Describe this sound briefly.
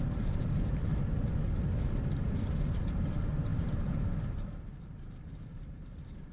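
Steady noise of a vehicle driving at highway speed, heard from inside.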